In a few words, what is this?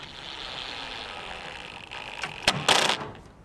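impact driver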